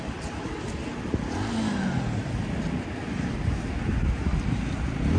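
City street traffic: car engines running and passing, one dropping in pitch about two seconds in, with another engine note coming up near the end.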